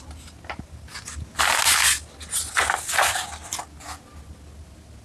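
Paper pages of a printed question-paper booklet rustling as a page is turned, with a louder rustle about one and a half seconds in and a few shorter, fainter crinkles after it.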